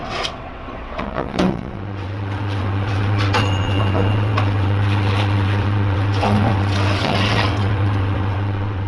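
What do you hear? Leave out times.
Metal tray, foil and oven rack clinking and knocking as a foil-wrapped, resin-soaked wood blank is handled and slid into a countertop toaster oven for heat curing.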